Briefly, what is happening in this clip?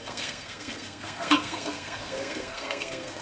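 Milk being poured from metal jugs through funnels, a steady splashing pour.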